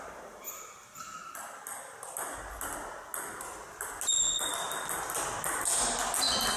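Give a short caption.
Table tennis ball clicking sharply off bats and the table during rallies, each hit with a short high ring.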